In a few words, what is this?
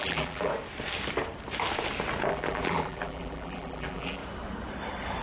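plastic wrap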